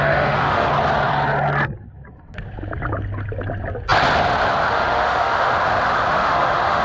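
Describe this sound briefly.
Underwater rush and crackle of a CavitCleaner cavitation lance jet working on a fouled hull, steady and loud, with a low hum under it in the first part.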